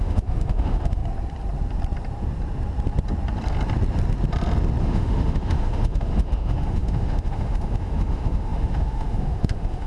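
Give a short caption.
Airflow rushing over the microphone of a camera mounted on a hang glider's wing in flight: a loud, steady low rumble of wind, with a faint high whistle held throughout that wavers slightly in pitch.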